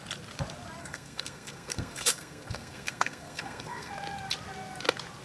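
A rooster crowing, over scattered sharp clicks of cooked land-crab shells being cracked and picked apart by hand.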